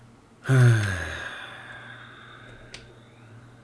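A man's loud sigh starting under a second in: a breathy, voiced exhale falling in pitch and fading over about a second.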